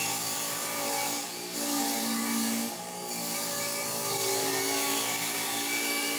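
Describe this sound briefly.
Table saw ripping a board lengthwise into a narrow strip. The blade runs loud under load.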